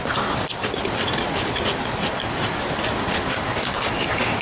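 Close-miked eating sounds of French fries being chewed: scattered small crisp clicks and soft crunches.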